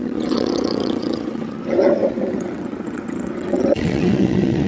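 Motorcycle engines running in slow traffic, rising briefly in pitch about two seconds in and again near four seconds.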